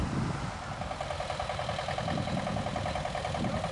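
Engine of a small vintage tractor running as it drives past, a rapid, even beat coming in about a second in, with wind buffeting the microphone.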